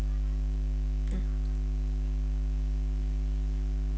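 Steady electrical mains hum with a row of evenly spaced overtones, with one faint click about a second in.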